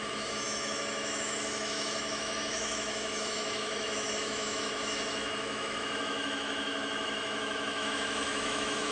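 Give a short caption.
Wet lapidary grinding wheels running with a steady motor hum and a gritty hiss as a rough turquoise nugget is ground against a water-fed spinning wheel. The grinding hiss swells and eases as the stone is pressed on.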